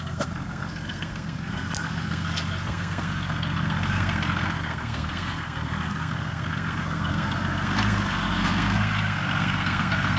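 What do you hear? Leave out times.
Toyota LandCruiser 80 Series' 1HD-T 4.2-litre turbo-diesel straight-six running at low revs as the truck crawls through deep muddy ruts.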